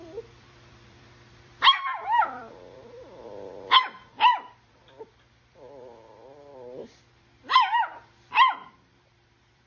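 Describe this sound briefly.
Small dogs growling and yapping at each other in a play standoff: low, wavering growls run between three pairs of sharp, high-pitched barks, which are the loudest sounds.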